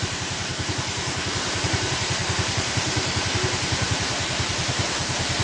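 Small waterfall pouring onto rock, a steady rushing splash, with a small engine idling nearby in a regular low putter of about ten beats a second.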